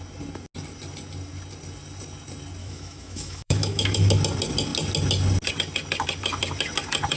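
Metal spoon beating four raw eggs in a plastic bowl. From about three and a half seconds in it clicks rapidly against the bowl, about five or six strikes a second, over a steady low hum.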